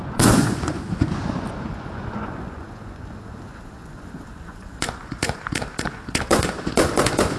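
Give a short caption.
A 54-shot, 0.8-inch fan-shaped fireworks cake firing, its shots bursting in sharp bangs.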